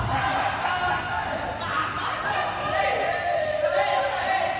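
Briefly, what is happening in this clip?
Futsal players calling and shouting to each other during play, with a few sharp thuds of the ball being kicked and bouncing on the court.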